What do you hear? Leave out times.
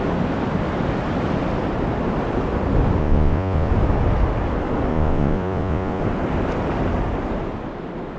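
Whitewater rapids rushing over boulders around a canoe, a loud steady rush of water.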